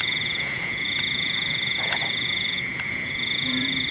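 Night chorus of insects and frogs: a steady high drone with a higher pulsing trill above it that starts and stops in spells of one to two seconds, and a few faint short calls.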